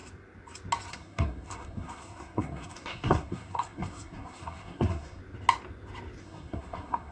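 Dry-erase marker writing on a whiteboard: faint scratching strokes, with short squeaks, coming in many separate strokes as the letters are formed.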